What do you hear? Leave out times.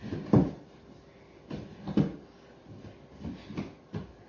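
Soft, irregular thumps and shuffles of hands, knees and feet shifting on a vinyl-covered foam gym mat as two people hold and change positions on all fours.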